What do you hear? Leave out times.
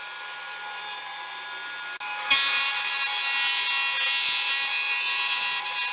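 Planer-thicknesser running steadily while a hard-maple board is machined flat.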